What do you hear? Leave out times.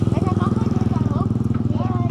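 A vehicle engine idling steadily, a low, even running with a rapid pulse.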